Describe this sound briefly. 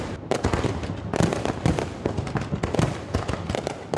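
Aerial fireworks display: shells bursting in rapid, irregular bangs.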